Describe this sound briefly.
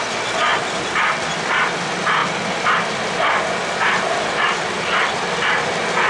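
Lionel O-gauge model freight train running steadily.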